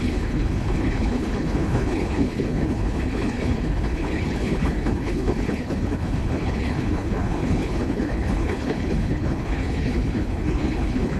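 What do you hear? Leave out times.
Coal cars of a freight train rolling past close by: a steady rumble of steel wheels on rail with a clickety-clack of the wheelsets.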